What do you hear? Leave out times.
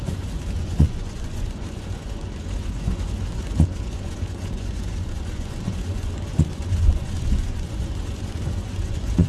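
Inside a car's cabin, a steady low rumble of engine and wet road while driving slowly in rain.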